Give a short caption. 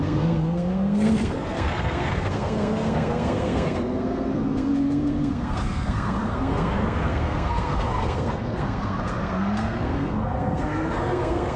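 A 1JZ-swapped 700 hp Mazda RX-7 drift car heard from inside the cabin, its engine revving up and falling back again and again as the throttle is worked through a drift. Tyres squeal and skid underneath.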